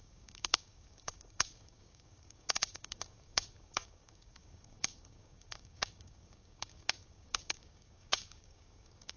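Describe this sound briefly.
Campfire of sticks crackling.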